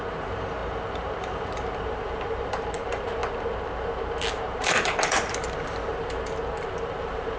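Light metallic clicks and clinks from a hex key and the clamps of a bicycle brake lever and trigger shifter being positioned and tightened on the handlebar: a few scattered ticks, then a quick cluster about four to five seconds in, over a faint steady hum.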